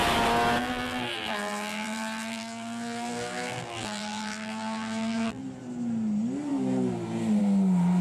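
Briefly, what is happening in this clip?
Race car engine running hard up a hillclimb, its pitch climbing and dropping again and again as it revs through the gears. It is loudest.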